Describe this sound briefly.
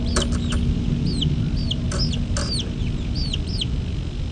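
Young chicks peeping.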